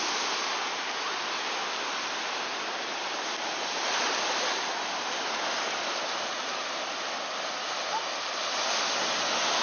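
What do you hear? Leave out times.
Sea surf.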